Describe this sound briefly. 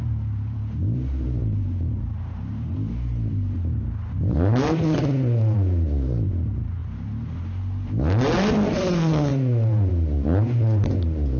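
Honda Prelude's H22A4 2.2-litre four-cylinder revving through a 1320 header, 2.5-inch exhaust, resonator and muffler. Several short throttle blips from idle.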